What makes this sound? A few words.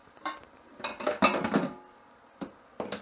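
dishes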